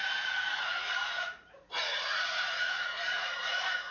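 A pig squealing in protest at being handled: two long, loud, high-pitched squeals, broken by a short gap for breath about one and a half seconds in.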